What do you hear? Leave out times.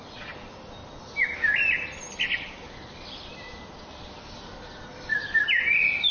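Red-whiskered bulbul singing.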